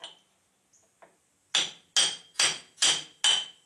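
A hammer striking steel on the backhoe's swing cylinder hardware: a few light taps, then five hard, ringing blows about two a second, as a stuck part is knocked loose.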